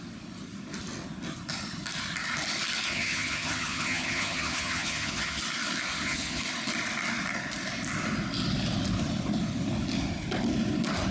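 Hall audience clapping, starting about half a second in and going on steadily, with a thump near the end.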